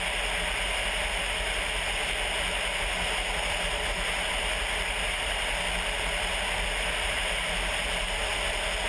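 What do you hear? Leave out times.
Steady drone of a Sonex light aircraft's air-cooled VW-based flat-four engine, mixed with wind rushing over the externally mounted camera, unchanging in level throughout.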